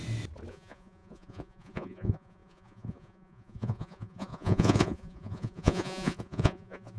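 Scattered metal clinks, knocks and rattles of hand tools and hardware being handled while threaded rods are fitted through a plywood deck on a steel trailer frame. There is a brief rushing noise at the start and another about five and a half seconds in.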